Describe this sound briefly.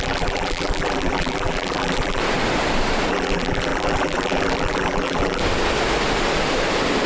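Waterfall rushing steadily: an even, unbroken wash of falling-water noise.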